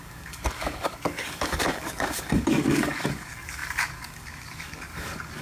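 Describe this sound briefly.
Crinkling and rustling of plastic trading-card packaging being handled, in uneven bursts.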